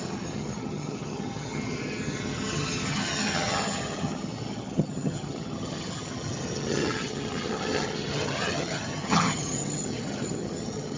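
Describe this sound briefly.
Radio-controlled model helicopter in flight, its rotor and motor whine sweeping up and down in pitch as it passes back and forth.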